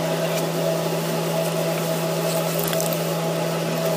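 Steady low hum with a faint hiss of background noise, and a faint tick about three seconds in.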